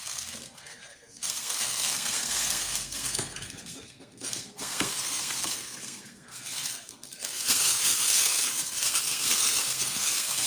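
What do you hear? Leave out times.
Plastic packing bag crinkling and rustling as it is pulled out of a stainless steel stand mixer bowl.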